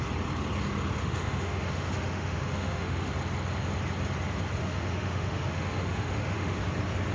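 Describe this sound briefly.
Steady low vehicle rumble with a hiss over it, unchanging.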